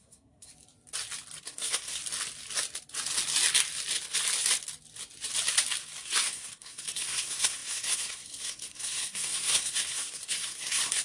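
Thin clear plastic packaging bag crinkling and rustling as it is handled and pulled open by hand, starting about half a second in and going on irregularly.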